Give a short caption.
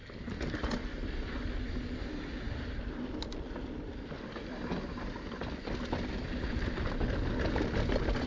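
Mountain bike being ridden on a dirt trail: tyres rumbling over dirt and gravel with the bike rattling, and wind buffeting the microphone.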